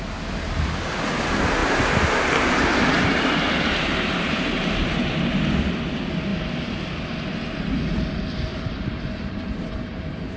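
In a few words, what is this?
vehicle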